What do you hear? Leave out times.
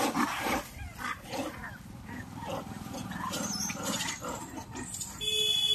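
Macaques calling.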